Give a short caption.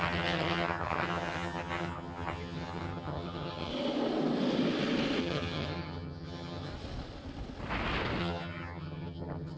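Strong wind buffeting an action camera's microphone. Over it come stretches of hissing scrape from a snowboard edge carving across firm, wind-packed snow.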